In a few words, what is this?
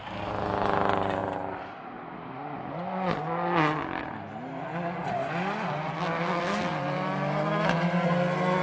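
rally car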